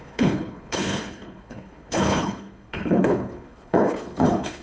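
Hammer blows on a steel drift, knocking an old wheel bearing out of a moped's rear sprocket carrier: about seven sharp metallic strikes, unevenly spaced, each ringing briefly.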